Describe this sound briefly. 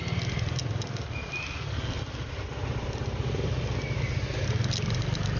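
Engine of a moving vehicle running steadily on the road, a low rumble throughout.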